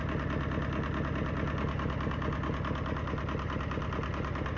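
Yanmar inboard marine diesel engine running steadily at an even speed.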